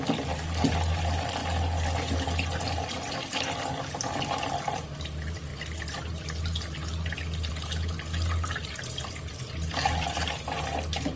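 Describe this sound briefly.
Tap water running into a plastic basin of vegetables while hands swish and rub them in the water, with small splashes and knocks.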